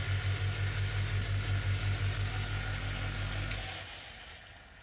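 Refrigerator compressor, switched on by the thermostat, running with a loud, steady hum and a fast throb. About three and a half seconds in it stops and the hum dies away.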